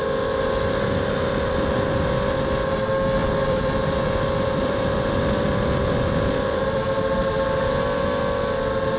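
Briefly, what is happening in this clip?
ZMR quadcopter's brushless motors and propellers whining, heard through its onboard camera, the pitch wavering up and down as the throttle changes in acrobatic flight.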